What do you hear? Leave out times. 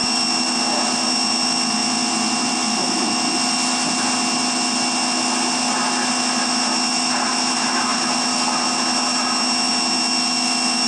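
Power washer running steadily with a constant whine.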